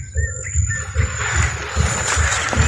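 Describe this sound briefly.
Footsteps and rustling of leaves and grass as someone pushes through forest undergrowth.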